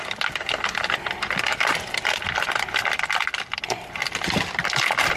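Plastic mystery-figure packaging crinkling and crackling as it is picked and tugged at by hand to get it open: a rapid, irregular run of small clicks and crackles.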